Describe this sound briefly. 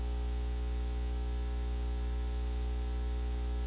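Steady low electrical hum with a layer of hiss, unchanging throughout: the noise floor of the audio line with no programme sound on it.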